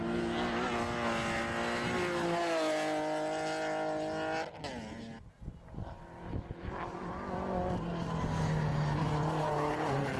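A BMW 3 Series race car's engine running hard as the car runs off the road into the grass verge; its sound cuts off suddenly about five seconds in, followed by a few sharp knocks. From about seven seconds another race car's engine grows steadily louder as it approaches.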